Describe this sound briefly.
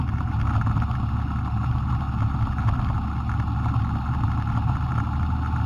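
Car engine and tyre noise heard from inside the cabin while driving, steady throughout.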